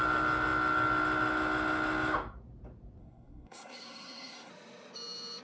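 Cricut Maker cutting machine working through a fabric cut with its rotary blade. Its motors run with a steady whine that stops suddenly about two seconds in. After a short pause come fainter, shorter whirring moves.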